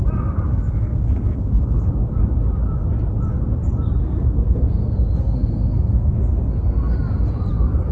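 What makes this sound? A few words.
crow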